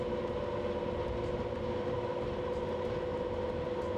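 Drilling rig drawworks running, its electric-driven drum reeling on steel drilling line, with a steady mechanical hum and a constant whine.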